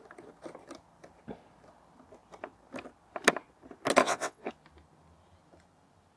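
Small plastic clicks and rattles of bulb holders being handled and pushed into the back of a Citroën DS instrument cluster, with a short, louder run of clicking about four seconds in.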